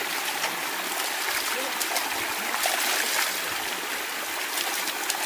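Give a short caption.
Water running steadily out of a drained earthen fish pond through an outlet dug in the bank, trickling and rushing, with small splashes.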